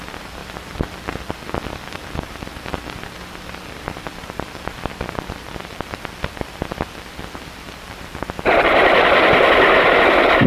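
Scattered clicks and pops of an old film soundtrack over the leader. About eight seconds in, a steady rushing helicopter noise starts, and about two seconds later a TOW missile fires from an AH-1 Cobra with a loud, sudden rush, followed near the end by a whine falling in pitch.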